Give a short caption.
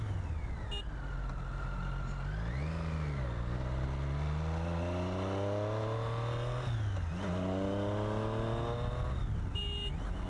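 Triumph Street Triple's inline-three engine, heard from the bike while riding, revving up and down over and over. The pitch climbs under acceleration, drops sharply at each upshift and climbs again.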